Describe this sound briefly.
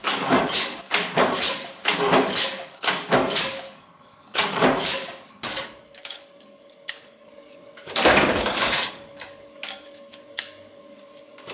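Power presses working steel knife parts in a knife factory.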